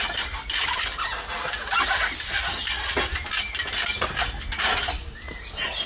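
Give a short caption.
Irregular knocks and clatter on an aluminium scaffold tower as someone climbs down it, with birds chirping.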